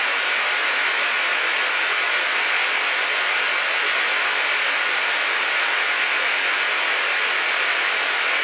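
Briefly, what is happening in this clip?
Steady hiss of an FM receiver with its squelch open, from an RTL2832 SDR dongle tuned to the 145.825 MHz APRS channel.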